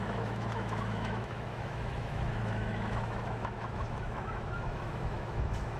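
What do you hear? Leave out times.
Heavy diesel earthmoving machinery running steadily: a deep engine drone with a continuous rattling clatter, the engine note shifting a little a few times.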